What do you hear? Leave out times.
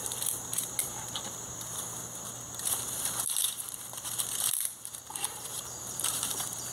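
Dry twigs, grass and leaf litter handled and broken by hand.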